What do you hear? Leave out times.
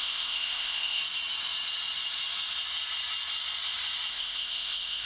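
Sound-fitted model diesel locomotive: its sound decoder plays a diesel engine idling with a high turbocharger whine.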